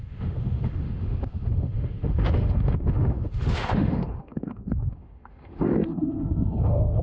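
Sea water splashing and sloshing around an action camera held at the surface by a swimmer, with wind rumbling on the microphone; a loud splash about three and a half seconds in as he dunks himself.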